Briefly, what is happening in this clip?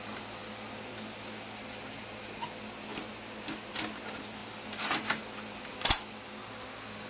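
Steady hum of a running desktop gaming PC's cooling fans.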